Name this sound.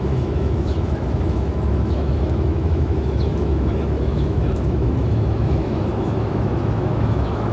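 street traffic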